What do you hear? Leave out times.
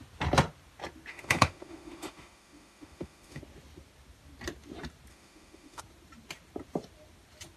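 Irregular close knocks and clicks of things being handled.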